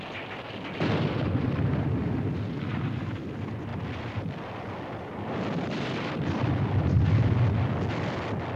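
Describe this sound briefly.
Battlefield artillery fire: heavy rumbling blasts.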